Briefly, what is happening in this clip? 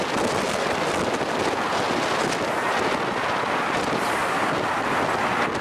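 Steady rushing road noise of a car driving through a road tunnel, heard from inside the cabin.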